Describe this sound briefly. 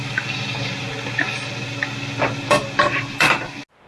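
Salmon steak cooking in a lidded frying pan.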